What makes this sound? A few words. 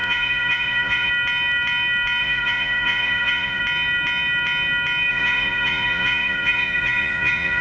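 crossing bell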